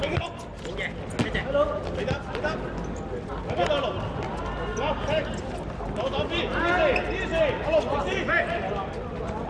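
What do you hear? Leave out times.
Footballers calling and shouting during play on an outdoor artificial pitch, with the sharp thuds of a football being kicked scattered through.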